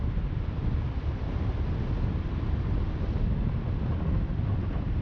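Steady wind noise buffeting the microphone of a camera on a moving motorcycle, a dense low rush of air with no break.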